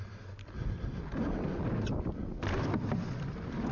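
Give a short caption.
Mountain bike rolling fast down a dirt freeride trail: a continuous rough tyre noise with wind buffeting the microphone. Several sharp knocks and rattles come from the bike over bumps.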